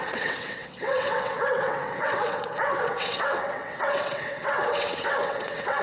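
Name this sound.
dog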